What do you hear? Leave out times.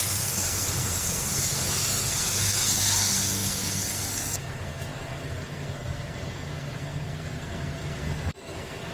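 Food sizzling as it cooks.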